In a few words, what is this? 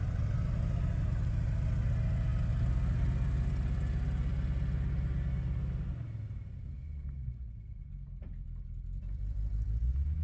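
truck engine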